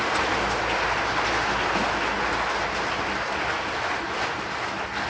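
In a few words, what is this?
audience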